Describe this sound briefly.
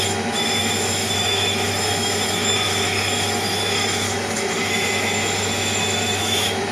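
Shoe-repair finishing machine's spindle sanding drums running with a steady motor hum.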